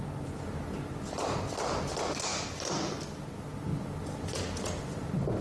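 Small steel handpiece parts knocking and clinking as they are handled: a quick run of about five light knocks around the middle, then two faint clicks near the end.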